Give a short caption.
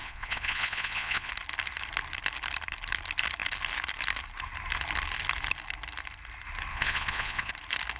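Heavy rain and severe straight-line wind battering a car: a dense crackle of rain pelting the roof and windshield over a steady low wind rumble.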